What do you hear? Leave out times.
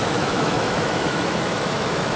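2005 Ford F-150 engine idling steadily under the open hood.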